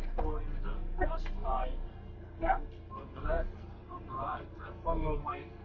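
People talking, words not made out, over the low rumble of an idling vehicle engine that drops off about one and a half seconds in.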